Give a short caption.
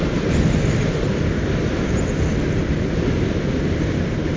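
Riding a motor scooter at road speed: wind rushing over the camera microphone, with engine and tyre noise underneath.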